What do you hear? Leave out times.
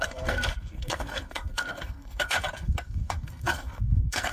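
Irregular knocks, clicks and clatter, with short bits of a voice now and then and a low rumble underneath.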